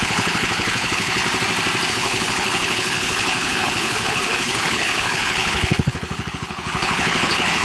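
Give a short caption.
Honda 8 HP single-cylinder engine running steadily with an even, rapid firing beat while driving alternators as a load, its gasoline line pinched off and hydrogen-oxygen gas from electrolysis dry cells fed into the intake.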